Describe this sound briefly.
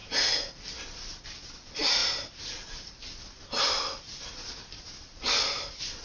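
A woman breathing hard during kettlebell swings.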